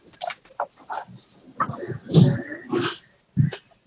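A bird chirping faintly a few times: short high calls that fall in pitch.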